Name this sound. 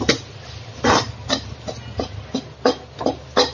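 spoon in wok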